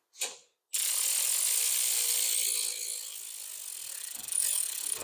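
Cordless electric ratchet running for about four seconds on a brake caliper bolt, after a few light clicks, then stopping abruptly.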